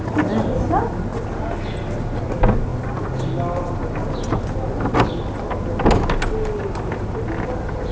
Nant, France - Nant bells
The Nant bells at 12. It's a beautiful medieval village.
1 May